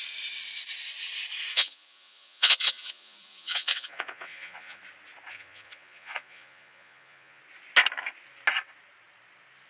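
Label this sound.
metal parts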